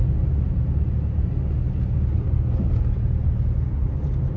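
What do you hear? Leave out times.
Car driving on a rain-wet road, heard from inside the cabin.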